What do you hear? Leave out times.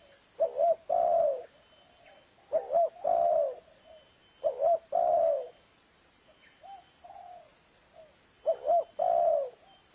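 Spotted dove (tekukur) cooing.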